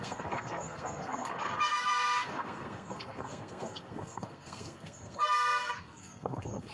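Bus horn sounding two short blasts, about half a second each, roughly three and a half seconds apart. Between them the moving bus gives a steady rush of road and wind noise with body rattle.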